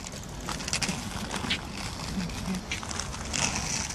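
Inline skate wheels rolling over rough asphalt: a steady gritty rumble with scattered clicks and short scrapes.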